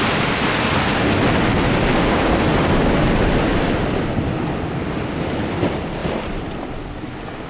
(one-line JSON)
{"title": "龍蝦洞, Hsiao Liouciou Island - Special Rocks", "date": "2014-11-01 15:49:00", "description": "Chicken sounds, On the coast, Sound of the waves, Birds singing\nZoom H6 XY", "latitude": "22.35", "longitude": "120.39", "altitude": "6", "timezone": "Asia/Taipei"}